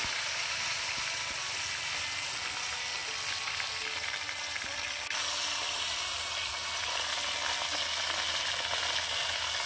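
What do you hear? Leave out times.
Koi fish (climbing perch) sizzling loudly as they fry in hot oil in a wok.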